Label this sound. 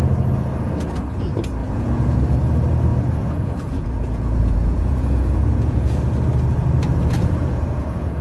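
truck engine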